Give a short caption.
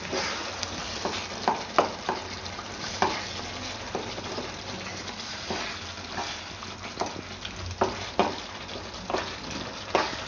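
A slotted spatula stirring a thick methi-and-gram-flour mixture in a non-stick kadai. Irregular soft scrapes and knocks of the spatula against the pan sound over a steady hiss of the cooking food.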